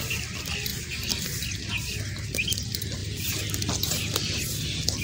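Dumba sheep close by cropping and chewing grass: faint, irregular crunching and tearing clicks.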